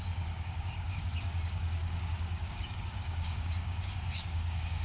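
Trackside ambience: a steady low rumble with several short bird chirps, a cluster of them about three and a half to four and a half seconds in, over a thin, steady high-pitched whine.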